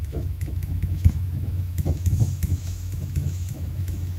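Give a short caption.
Pen writing on paper: faint, irregular scratches and small taps of the tip against the sheet, over a low steady hum.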